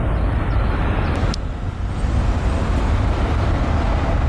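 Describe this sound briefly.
Steady city street traffic.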